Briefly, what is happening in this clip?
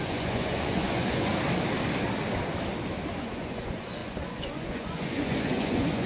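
Black Sea surf washing against the shore, a steady rushing noise, with wind buffeting the microphone.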